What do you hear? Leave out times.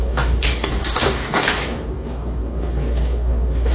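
Clear plastic snack bag of peanut butter cup popcorn being handled and opened by hand.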